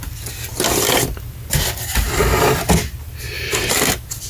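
Boxed model cars being handled and shifted, cardboard and plastic packaging giving several short scrapes and rubs.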